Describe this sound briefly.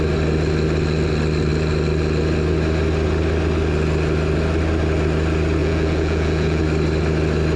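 John Deere 1025R compact tractor's three-cylinder diesel engine running steadily, its pitch holding even throughout.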